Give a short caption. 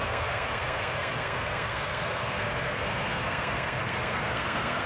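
Twin-engine jet airliner on final approach to land with its gear down.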